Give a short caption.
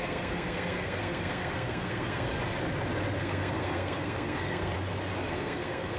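Freight train passing close by, a steady loud rush of railcar wheels rolling on the rails.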